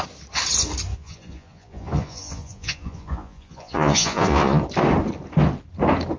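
Homemade borax-and-glue slime being squeezed and kneaded by hand, giving irregular wet squelching bursts, busiest about four to five seconds in.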